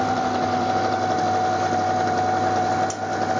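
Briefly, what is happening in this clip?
Small dog-waste vacuum vehicle's engine and suction unit running with a steady high whine over the engine.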